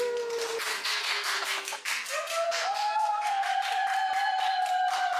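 Fast, even hand clapping, about five claps a second, with a high voice holding long drawn-out notes over it, the longest rising slightly about two seconds in.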